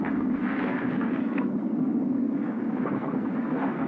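Underwater ambience: a steady low hum with faint, scattered gurgling.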